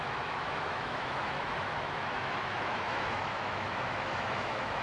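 Steady roar of heavy traffic on a multilane highway, heard from high above: a continuous, even wash of road noise with no single vehicle standing out.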